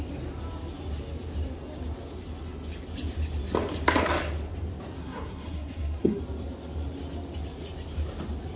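Pedicure foot file rasping over the sole of a foot in repeated short strokes, with one louder scrape about three and a half seconds in, over a steady low hum.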